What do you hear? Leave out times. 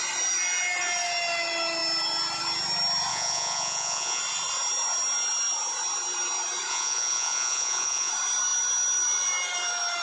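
Handheld ENDICO electric router running continuously with a high steady whine as its small bit carves a relief pattern into a wooden door panel. The pitch sags slightly now and then as the cut loads the motor.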